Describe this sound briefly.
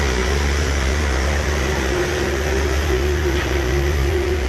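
Diesel delivery truck engine running steadily at low speed.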